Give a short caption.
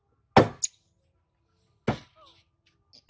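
Sharp, crisp snaps, about eight of them at uneven intervals, as long beans are broken by hand, with softer rustling of leaves from the basin of greens in between.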